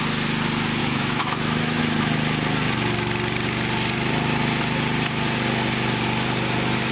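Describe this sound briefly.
Small petrol engine of a walk-behind concrete power trowel running steadily while its rotating blades smooth fresh concrete.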